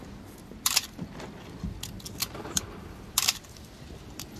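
Canon AE-1 35 mm film SLR's mechanism clacking twice as film is loaded and wound on, about a second in and again about two and a half seconds later, with lighter clicks and handling of the camera body between.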